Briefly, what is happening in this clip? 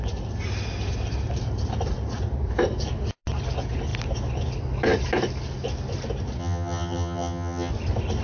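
Pestle grinding chillies and shallots in a mortar for sambal. It scrapes and presses, with a few sharp knocks of pestle against mortar.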